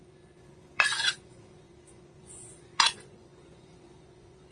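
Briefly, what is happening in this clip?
A metal spoon scraping and clinking against a small pan as tomato sauce is spooned out.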